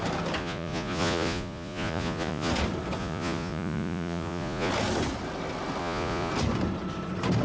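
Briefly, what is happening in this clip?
Automated side-loader garbage truck running.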